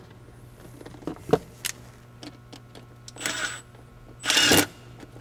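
A few small clicks as a worm-drive hose clamp is handled, then a Milwaukee cordless driver with a nut-driver socket runs in two short spurts, the second louder, tightening a stainless worm-drive clamp on a coolant hose.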